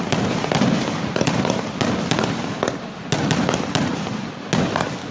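Fireworks going off: over a dozen sharp bangs in quick, irregular succession, with a hissing haze between them.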